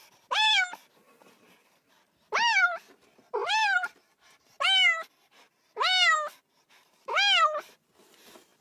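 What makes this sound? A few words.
cat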